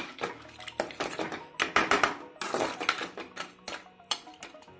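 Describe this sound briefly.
Metal stirring spoon scraping and clinking against the sides and bottom of a metal cooking pot in irregular strokes, stirring crab curry in its watery masala gravy.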